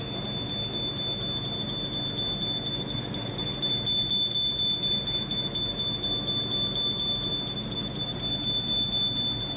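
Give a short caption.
A laser machine with a 100 W metal-tube CO2 laser punching holes in heavy paper: a steady high-pitched whine with fast ticking over a low hum.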